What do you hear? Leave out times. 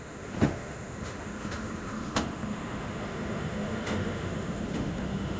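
Outdoor ambience.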